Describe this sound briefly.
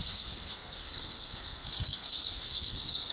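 Insects chirping: a steady high-pitched trill made of quick, even pulses.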